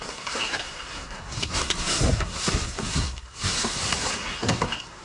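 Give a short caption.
Glass bottles, cans and plastic containers clattering and clinking as they are tipped and tossed out of one wheelie bin into another: many irregular knocks and rattles.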